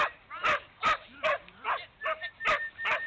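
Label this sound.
dog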